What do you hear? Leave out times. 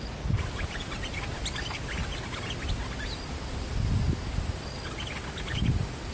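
Bulbul giving three bursts of quick chattering calls.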